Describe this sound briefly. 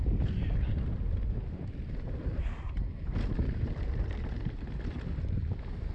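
Wind buffeting the GoPro Hero 7 microphone on a fast downhill mountain-bike descent, over the tyres of a Marin Alpine Trail Carbon 2 rolling on dirt and loose rock.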